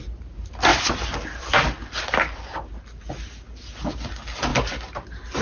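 Paper pages of a hardcover picture book being turned, in a few quick rustling swishes, the loudest about a second in and just before two seconds, then softer page handling.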